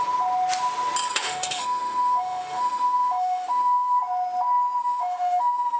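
A two-tone siren: a steady higher tone broken about once a second by a short lower tone, repeating throughout. Light metal clinks of tongs and spatula on a griddle come about half a second in.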